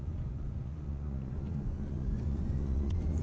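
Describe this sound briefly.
Airbus A340-300's CFM56-5C turbofan engines heard from inside the cabin over the wing.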